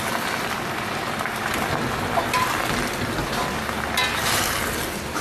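Yu choy sizzling in a hot wok with garlic oil as it is turned with a spatula, with scattered clicks of the utensil against the wok and one sharper knock about four seconds in.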